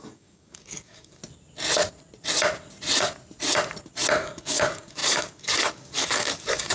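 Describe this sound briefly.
Large kitchen knife slicing onion on a wooden chopping board.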